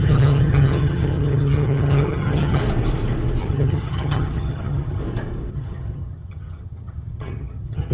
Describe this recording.
This random pile of fencing wire abandoned decades ago is still silvery and un-rusted, but grass and other plants grow through it. In wind it moves as complex interlinked system creating percussive hums from low bass to higher pitches that reverberate inside. Unhearable to the ear, but audible to contact mics. The contact mics are the simplest self made piezos, but using TritonAudio BigAmp Piezo pre-amplifiers, which are very effective. They reveal bass frequencies that previously I had no idea were there.